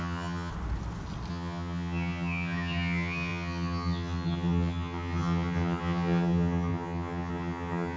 sound of the city at a balcony on the 4th floor, recorded with a pair of UsiPro and SD702